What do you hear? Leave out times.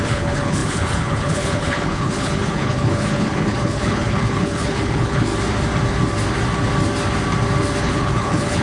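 Inline corrugated-carton flexo printer slotter machine running: a loud, steady mechanical clatter of many rapid knocks, with a steady whine held under it.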